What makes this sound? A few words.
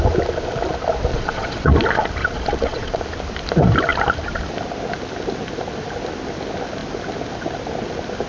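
water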